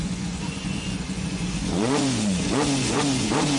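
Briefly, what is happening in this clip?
Kawasaki Ninja ZX-10R's inline-four engine idling steadily.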